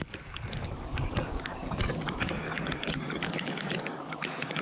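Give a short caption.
Steady rain falling, a dense patter of many drop hits.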